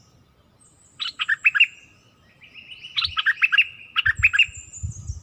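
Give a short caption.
Caged decoy bulbul (merbah lekir) singing loud, rapid chattering phrases over and over, with brief pauses between them and thin high whistled notes above.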